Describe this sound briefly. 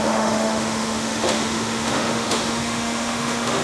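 Workshop noise with a handful of sharp metal knocks as a long steel shaft, hung from a lifting strap, is guided into a lathe's chuck. A steady hum runs underneath.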